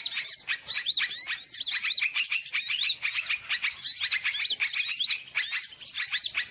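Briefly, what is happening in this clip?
Small-bird lure recording: many small songbirds chirping and twittering at once in a loud, dense, high-pitched chatter that never lets up. It is played to call small birds in to be caught.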